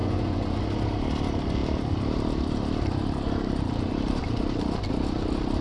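Yamaha YZ450FX dirt bike's single-cylinder four-stroke engine running steadily as the bike is ridden along a trail, with small rises and falls in its note.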